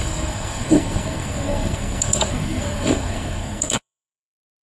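A handful of faint computer clicks, as the mouse and keys are worked, over quiet room hiss; near the end the sound cuts off to dead silence.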